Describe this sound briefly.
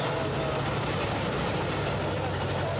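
Tatra 815 6x6 trial truck's diesel engine running steadily under load as the truck crawls over a steep dirt crest.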